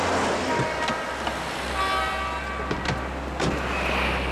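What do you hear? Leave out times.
A car engine running low and steady as the car pulls up and stops, with several sharp knocks.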